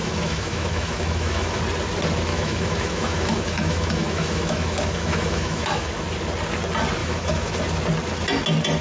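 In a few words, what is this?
simmering soup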